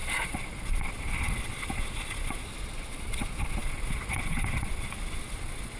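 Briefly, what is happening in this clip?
Mountain bike rolling downhill on a dirt trail.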